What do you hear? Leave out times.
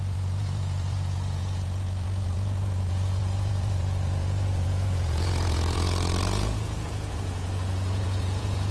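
International Harvester loader tractor's engine running steadily with a low hum as the tractor drives through tall grass.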